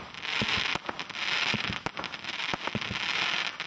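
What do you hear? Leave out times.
Bandito firework firing a rapid string of sharp bangs as its shots go up and burst, with long spells of dense crackling from the glittering stars.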